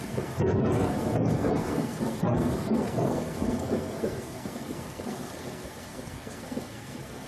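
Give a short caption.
Thunder rumbling over steady rain.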